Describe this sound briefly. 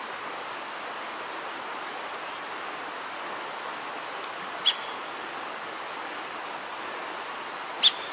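A steady, even rushing hiss with almost no low rumble.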